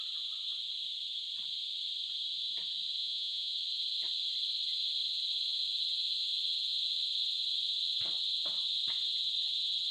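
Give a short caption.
Steady, high-pitched drone of a tropical insect chorus, unbroken throughout, with scattered light taps and rustles from hands working soil and plastic planting cups.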